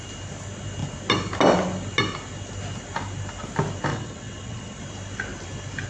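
A few short clicks and knocks of dishes on a tabletop as food is picked apart by hand on a ceramic plate, the loudest and ringing one about one and a half seconds in, with a handful of softer clicks over the next few seconds.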